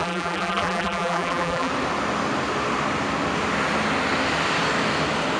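Steady city traffic noise, with a Nova Bus LFS low-floor city bus passing close; its engine and tyre noise swell about three and a half seconds in and fade again near the end.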